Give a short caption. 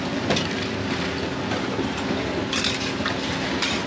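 Metal spatula clacking and scraping on a flat steel griddle while bread loaves are spread with egg and turned: several sharp clacks over steady background noise.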